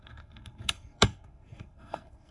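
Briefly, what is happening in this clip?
Plastic building bricks clicking and clattering as grey plates are snapped together and small tiles pressed onto them. The clicks are irregular.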